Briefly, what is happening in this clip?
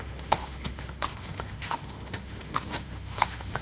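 Horse's hooves clip-clopping on paving stones at a walk.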